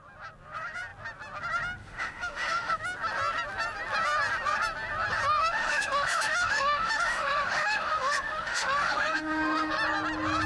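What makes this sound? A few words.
goose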